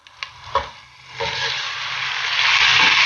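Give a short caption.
Beef chunks sizzling in hot oil with onion and garlic in a stainless-steel pot, stirred with a wooden spoon that knocks against the pot now and then.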